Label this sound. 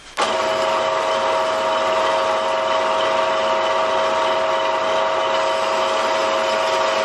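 bandsaw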